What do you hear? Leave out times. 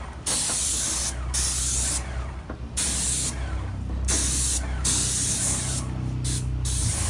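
Airless paint sprayer spraying stain onto wooden boards: a hiss from the spray tip in repeated short bursts, starting and stopping with each pull of the trigger, over a low steady hum.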